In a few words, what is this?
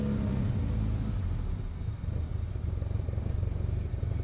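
car engine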